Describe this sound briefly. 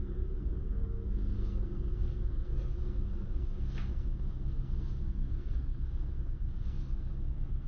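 Smartphone keyboard tapping.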